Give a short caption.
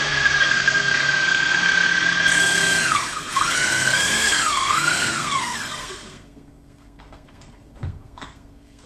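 Handheld electric rotary brush scrubber whining as it spins, its pitch dipping and recovering again and again as it works the upholstery shampoo.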